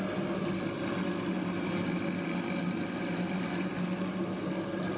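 Electric nut butter mill running with a steady, even hum as it grinds hazelnuts into butter.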